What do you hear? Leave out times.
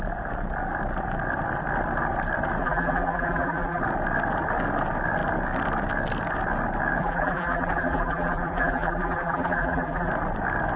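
Steady rushing wind and tyre noise on the microphone of a camera mounted on an e-mountain bike riding up a paved road.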